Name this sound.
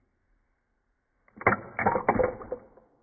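air rifle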